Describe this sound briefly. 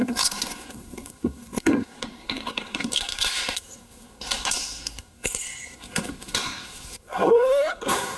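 Scattered clicks, knocks and clinks of welding cables, a TIG torch and brass gas fittings being handled and connected on a welder cart.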